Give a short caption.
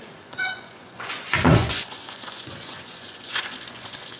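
Thick sugar-and-evaporated-milk fudge mixture boiling in a saucepan.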